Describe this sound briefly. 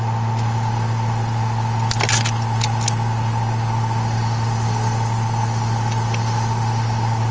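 A steady low background hum, with a few small clicks and taps of makeup items being handled.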